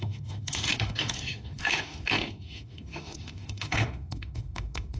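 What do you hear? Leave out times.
Scattered clicks, knocks and light rattles of an opened-up old Weller soldering gun being handled: its metal tips, bulb holder and plastic housing shifting and tapping against a wooden tabletop. A few sharper knocks stand out.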